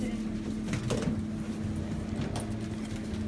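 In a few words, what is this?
elevator pump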